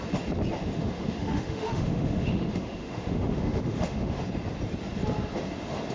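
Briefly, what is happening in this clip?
Electric local train running at speed, heard from aboard at an open door: a steady rumble with wheels clicking irregularly over rail joints.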